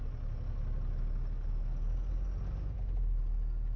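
Truck's diesel engine running under way, a steady low rumble.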